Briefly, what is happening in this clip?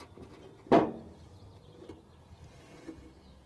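Small handling noises at an old engine's open distributor.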